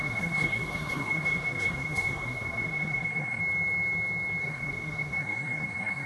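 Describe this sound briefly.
Hino Profia truck's diesel engine idling steadily, heard from inside the cab, with a constant high-pitched tone over it.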